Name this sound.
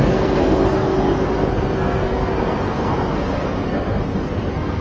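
road traffic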